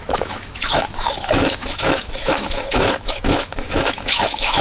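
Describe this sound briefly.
Close-up crunching of shaved ice: a metal spoon scraping and scooping through a bowl of shaved ice and ice cubes, and mouthfuls of ice being bitten and chewed, a dense run of crackly clicks.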